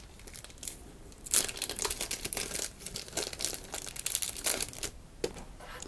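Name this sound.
plastic bag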